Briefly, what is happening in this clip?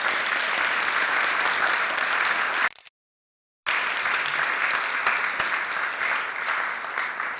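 Audience applauding: dense, sustained clapping from a room full of people.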